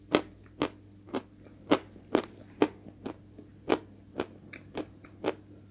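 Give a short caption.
Hard, brittle pieces of edible chalk being bitten and chewed close to the microphone.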